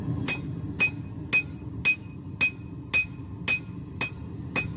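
Hand hammer forging steel on an anvil in an even rhythm, about two blows a second, nine blows each with a bright ring, over a steady low rumble.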